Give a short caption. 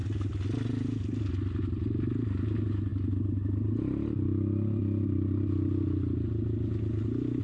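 A 140 cc YX single-cylinder four-stroke pit bike engine running under load off-road.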